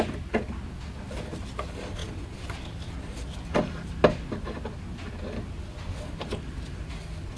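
Needle-nose pliers clicking and scraping against a metal dashboard light-switch bezel as it is turned counterclockwise to unscrew it. A few light clicks, with two sharper ones about three and a half seconds in, over a steady low hum.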